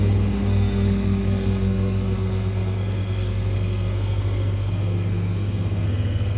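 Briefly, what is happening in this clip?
Zanussi IZ161W front-loading washing machine in a 1600 rpm spin, the drum motor's whine slowly falling in pitch as the spin winds down over a steady low hum.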